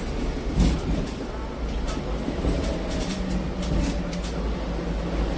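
Interior ride noise of a Scania Citywide articulated city bus: a steady low rumble from the engine and road, with scattered light rattles from the cabin fittings. From about halfway, a faint whine falls slowly in pitch.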